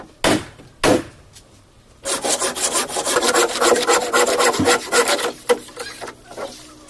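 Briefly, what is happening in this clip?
Hammer blows on the wooden hull planks of a boat under construction.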